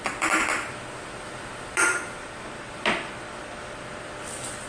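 A quick cluster of small knocks, then two sharp clinks about a second apart, the first ringing briefly: a drink can and a glass jar mug of juice being handled and set down on a tabletop.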